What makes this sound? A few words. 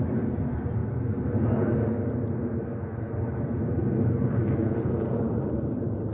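jet aircraft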